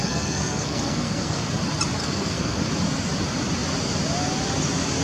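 Steady outdoor background rumble, like wind or distant traffic, with a few faint short rising chirps.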